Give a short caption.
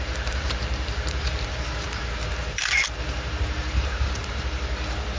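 Small plastic packet being handled by fingers: faint scattered crinkles and ticks.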